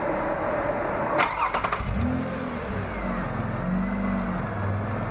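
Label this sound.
car engine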